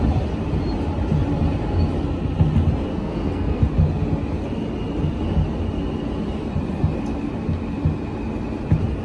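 Inside an R160A-2 subway car running on steel rails as it pulls into a station: a steady rumble with irregular wheel knocks and clacks. A faint high whine joins about halfway through.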